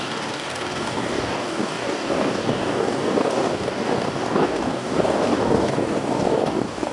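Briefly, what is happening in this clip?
Police motorcycle engine running close by.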